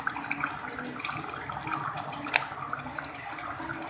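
Chicken curry simmering in a stainless steel pot on a gas burner: a steady sizzling hiss with small pops, and one sharp click about two and a half seconds in.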